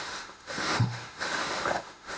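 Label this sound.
plastic wrapping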